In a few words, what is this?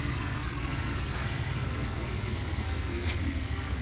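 bulldozer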